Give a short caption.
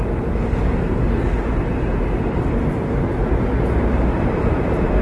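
Subway train rumbling in the tunnel, a steady low rumble that grows slightly louder.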